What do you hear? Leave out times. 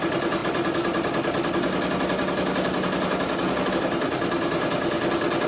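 Home embroidery machine stitching a design at speed, a fast, steady needle rattle.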